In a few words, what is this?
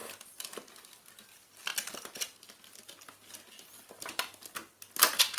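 power supply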